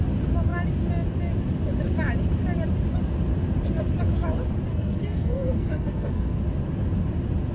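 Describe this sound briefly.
Steady road and engine noise of a moving car, heard from inside the cabin, with faint conversation over it.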